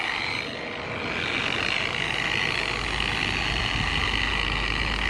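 Harbor Freight variable-speed polisher running steadily at its lowest setting with its foam pad pressed flat on a car's trunk lid, spreading polish over the paint. Its hum is briefly quieter about a second in.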